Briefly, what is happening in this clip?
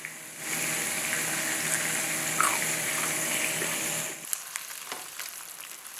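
Small fish (smelt) shallow-frying in hot oil in a frying pan.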